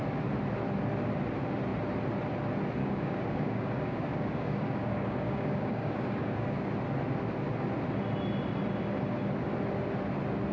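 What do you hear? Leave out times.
Steady, loud drone of a ship's enclosed car deck.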